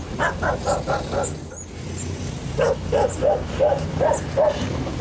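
Street dog barking in two runs of short barks, the second an even series of about seven or eight barks, over a low steady traffic hum.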